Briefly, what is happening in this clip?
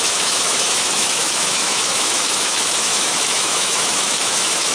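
Steady rain falling on trees, foliage and ground: an even, unbroken hiss that holds the same level throughout.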